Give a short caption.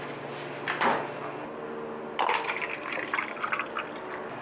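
A soft knock.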